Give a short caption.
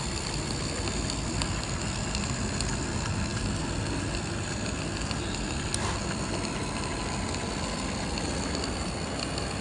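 Small 16 mm scale live-steam locomotive with a vertical boiler running along the track, giving a steady hiss of steam with a few faint clicks.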